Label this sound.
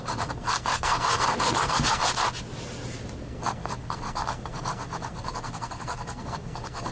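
pencil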